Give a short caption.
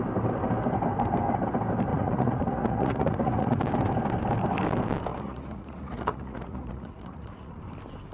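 A car driving.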